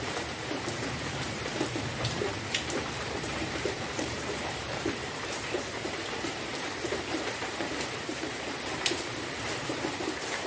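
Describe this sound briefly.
Steady rain falling: an even hiss made of many small drop impacts, with no let-up.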